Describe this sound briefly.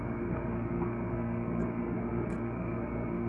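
Steady electrical hum made of several fixed tones, unchanging throughout, with faint sharp clicks scattered through it.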